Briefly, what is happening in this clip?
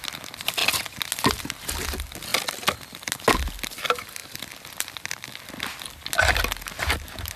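Dry split kindling cracking and knocking as it is laid onto a small, newly lit campfire.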